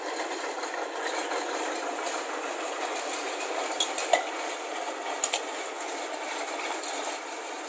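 Deutz 3006 tractor pulling a rotary hay tedder across mown grass, a steady mechanical rush with no low rumble. A few sharp metallic clinks from the tedder come about four and five and a half seconds in.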